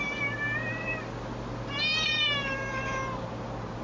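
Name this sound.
cat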